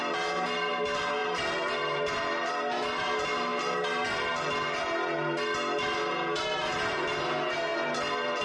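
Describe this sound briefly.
Church bells swung full circle in the Valencian volteig style, from a 184 kg treble to a 1487 kg tenor.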